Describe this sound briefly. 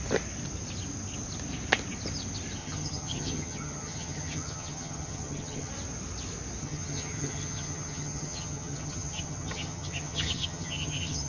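Outdoor morning ambience.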